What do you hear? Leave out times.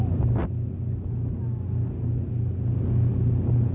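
Ferry engine droning with a steady low throb, plus wind buffeting the microphone.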